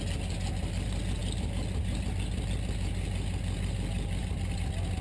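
A rat rod pickup's engine running steadily while the truck creeps along at low speed. Heard loud from inside the cab, with a fast, even low pulse.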